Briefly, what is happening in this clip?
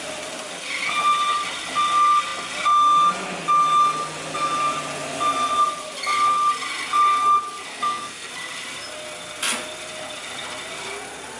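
Hyster H1.6FT LPG forklift running.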